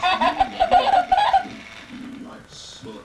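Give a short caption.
High-pitched laughter in long runs of quick, rapid pulses.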